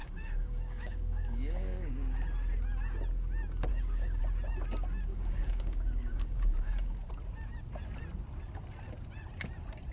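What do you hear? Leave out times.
A flock of birds calling over and over in short repeated notes.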